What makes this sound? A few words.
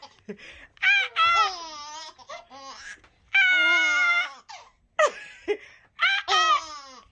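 baby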